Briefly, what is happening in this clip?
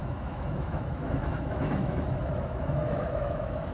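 Cabin noise of an E233-series electric commuter train running at speed: steady wheel-on-rail noise.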